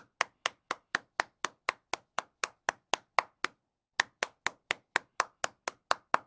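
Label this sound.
hand clapping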